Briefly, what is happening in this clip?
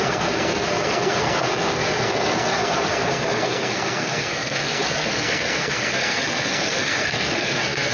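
A small mountain creek running over rocks: a steady rush of water.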